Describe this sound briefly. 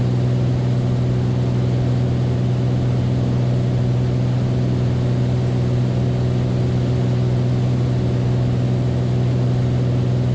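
Beechcraft Bonanza's piston engine and propeller droning steadily in the cabin: a constant low hum with no change in power.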